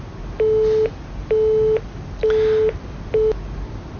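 Telephone busy tone after the other party has hung up: one steady beep repeating about once a second, the last one cut short near the end. It signals that the call is disconnected.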